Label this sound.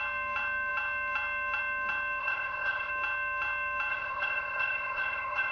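crossing bell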